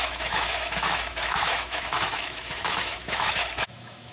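Black pepper being ground from a pepper mill in a run of short, rhythmic grinding strokes, about two or three a second. The sound cuts off abruptly near the end, leaving only a faint low hum.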